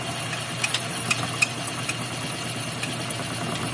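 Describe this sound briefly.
Metal lathe running steadily as the cutting tool takes a turning cut along a steel snowblower shaft, with faint scattered ticks.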